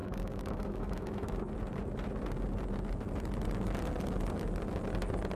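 Distant roar of a SpaceX Falcon 9 rocket's first stage, its nine Merlin engines under full thrust during ascent, heard as a steady low rumble.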